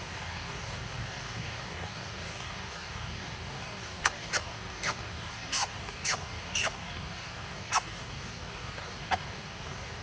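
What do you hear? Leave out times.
Steady outdoor hiss of forest ambience.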